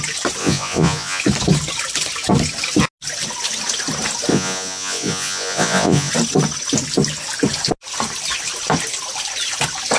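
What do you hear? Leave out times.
Water splashing and trickling, as in washing by hand at a tap or basin, with frequent knocks and clatters.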